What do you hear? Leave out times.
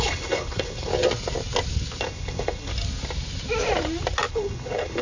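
A steel ladle stirring and knocking against a pot of vegetables frying over a wood fire, with sharp knocks now and then.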